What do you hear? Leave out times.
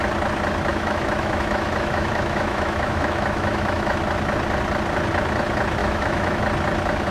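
Heavy truck engine idling steadily.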